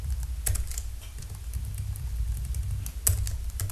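Typing on a computer keyboard: a few scattered keystrokes, over a low steady hum.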